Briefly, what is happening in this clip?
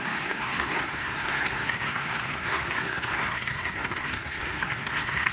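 Water splashing and trickling as a woven basket of fish is scooped from a bamboo fish trap and emptied, dripping, into a wooden boat.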